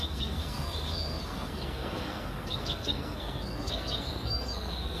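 Small birds chirping: short, high chirps in quick clusters of two or three, repeating, over a steady low rumble of outdoor background noise.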